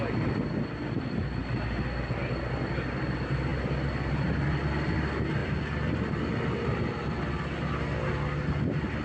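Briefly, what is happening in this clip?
Engine and road noise of a moving vehicle heard from inside its cabin: a steady low engine hum under a constant rumble of tyres on the road.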